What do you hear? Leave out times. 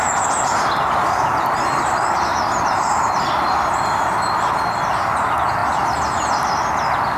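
Small birds singing faintly in short chirping phrases over a steady hiss of outdoor background noise.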